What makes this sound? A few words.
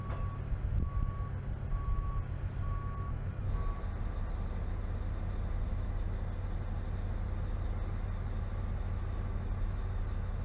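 boat engine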